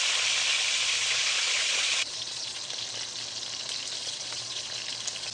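Whole red grouse browning in hot butter and olive oil in a cast-iron pot, sizzling steadily. A little over one and a half seconds in, the sizzle drops abruptly to a quieter level.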